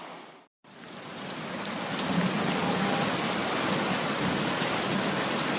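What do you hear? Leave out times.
Steady rain falling, an even hiss.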